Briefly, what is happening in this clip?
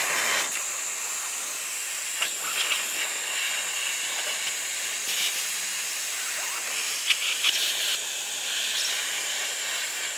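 A gas torch's flame hissing steadily with a thin high whistle, with scattered crackles and pops as it plays over the metal housing of an LED light bar.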